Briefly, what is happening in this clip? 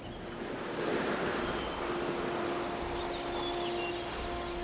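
Forest ambience: birds chirping over a steady rushing background.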